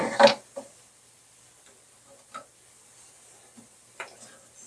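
A few faint, spaced-out clicks and taps of hands handling the wheels of a Craftsman 10-inch three-wheel bandsaw as the small clamps holding the blade on are taken off.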